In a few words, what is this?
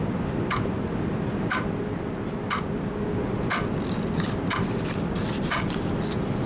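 clock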